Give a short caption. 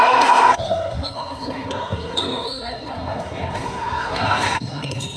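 Basketball bouncing on an indoor court during a game, with players and spectators calling out. The sound echoes in the large hall.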